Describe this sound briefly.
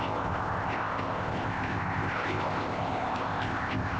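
Steady roadway traffic noise from a four-lane highway, an even rush with no single vehicle standing out.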